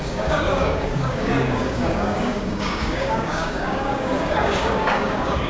Sushi Tai Japanese restaurant.
I made this recording on april 24th, 2022, at 3:51 p.m.
I used a Tascam DR-05X with its built-in microphones and a Tascam WS-11 windshield.
Original Recording:
Type: Stereo
Esta grabación la hice el 24 de abril de 2022 a las 15:51 horas.
Guanajuato, México, 24 April 2022